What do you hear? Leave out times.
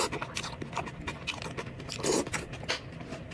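A person eating noodle soup.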